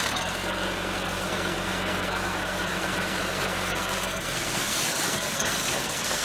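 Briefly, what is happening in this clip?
Diesel tractor engines running with a tractor-drawn corn picker working, a steady dense mechanical din; the engine note shifts a couple of times.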